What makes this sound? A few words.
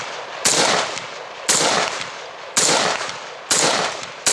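pistol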